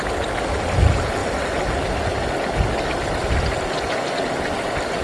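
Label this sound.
frying oil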